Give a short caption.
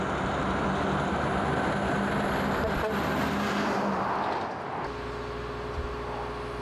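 Heavy haulage truck with a long load going by, its engine and tyre noise building as it approaches, with a faint high whine rising in pitch.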